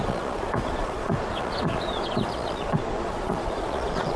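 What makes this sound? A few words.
footsteps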